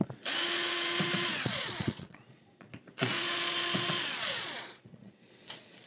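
Electric screw gun backing out screws that hold down the TV's metal plating. It makes two runs of about two seconds each, a steady whine that falls away as the motor stops, with a few small clicks between the runs.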